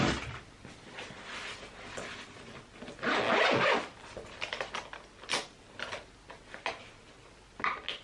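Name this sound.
zipper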